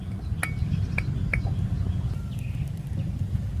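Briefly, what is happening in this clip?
Chickens clucking in the background, with scattered sharp clicks and taps over a steady low rumble.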